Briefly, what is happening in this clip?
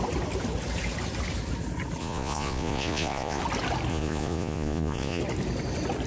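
Seawater lapping and trickling among concrete breakwater blocks over a steady low rumble.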